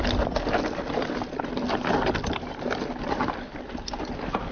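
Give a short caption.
Mountain bike ridden over rough, stony ground.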